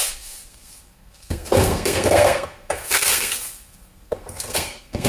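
Clatter and knocks of things being handled at kitchen cabinets, in three short bursts with quiet gaps between.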